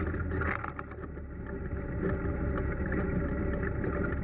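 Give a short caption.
A Polaris RZR side-by-side's engine runs at a low, uneven pace over a rough dirt trail, its drone stepping up and down in pitch several times as the throttle changes. Frequent short rattles and knocks come from the bumpy ride.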